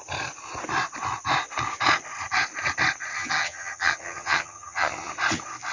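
A pug panting rapidly close to the microphone, about three quick breaths a second.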